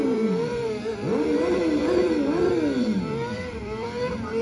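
A vehicle engine revved hard during a burnout, its pitch swooping down and back up several times as the throttle is worked.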